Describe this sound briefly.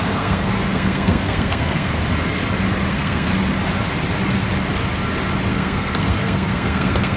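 Steady cabin noise of a Boeing 777-200ER airliner, the ventilation hiss over a low hum, with scattered light clicks and cloth brushing against the microphone.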